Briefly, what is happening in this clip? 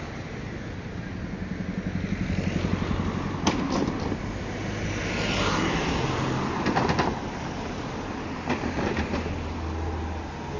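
Street traffic.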